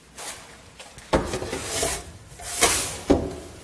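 Meal trays sliding into the shelf rails of a food-service trolley, with three sharp knocks and scrapes as they go in: the first about a second in, two more near the end.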